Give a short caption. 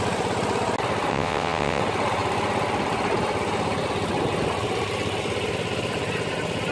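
A small boat's engine running steadily while the boat is under way.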